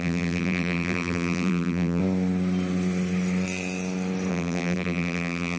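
A motor vehicle engine running close by, a steady low hum whose stack of tones swells and sinks slightly in pitch between about two and five seconds, as a vehicle does when passing.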